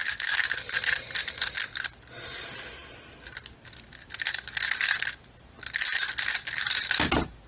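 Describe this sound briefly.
Square-1 puzzle being turned fast by hand: bursts of plastic clicking and scraping as the layers are twisted and sliced, broken by short pauses.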